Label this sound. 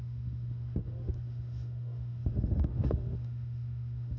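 escalator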